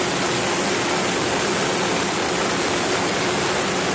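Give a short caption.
Homemade gas-turbine jet engine on a mobility scooter running at high power with its afterburner lit.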